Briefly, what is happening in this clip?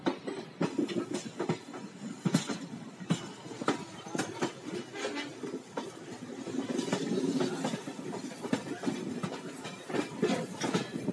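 Indian Railways passenger train running on the track: a steady low rumble with many sharp, irregular clicks and knocks of the wheels over the rails.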